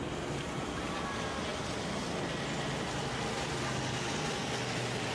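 Steady city traffic noise, with a low engine hum, slowly growing louder.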